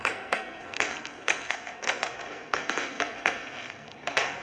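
Recording of fireworks played back from a tablet: irregular sharp bangs and crackles, two or three a second.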